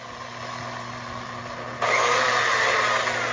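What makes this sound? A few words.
motor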